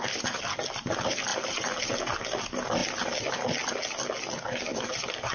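Table knife scraping and clicking against a mixing bowl as it works milk into a crumbly flour-and-fat mixture to bring pastry dough together: a steady run of small scrapes and taps.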